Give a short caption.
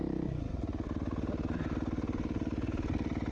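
2015 Yamaha YZ250F's single-cylinder four-stroke engine running under a trail rider, revved up and down in repeated blips while clambering over rocks, with steadier running in between.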